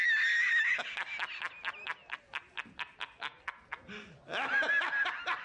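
A man's hysterical laughter from a film clip. It opens with a high-pitched squeal, breaks into a rapid run of short laughs about five a second, and swells into a louder laugh near the end.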